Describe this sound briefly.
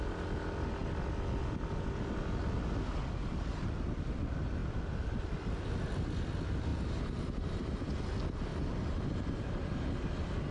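A vehicle on the road: a steady low rumble of engine and road with wind noise over the microphone.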